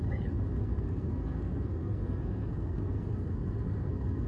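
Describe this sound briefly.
Airbus A320neo heard from inside the passenger cabin while rolling along the runway: a loud, steady, deep rumble of engines and airframe.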